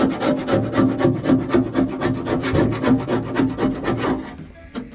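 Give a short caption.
Hand tool scraping rust off a steel hull in rapid back-and-forth strokes.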